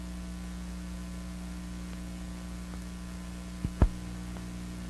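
Steady hum and hiss of an old film soundtrack with no program sound on it, as the film runs out. Two pops about four seconds in, the second louder.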